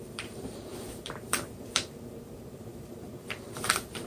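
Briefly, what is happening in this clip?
A zip-top plastic freezer bag of chicken strips in liquid marinade being pressed flat by hand to push the air out.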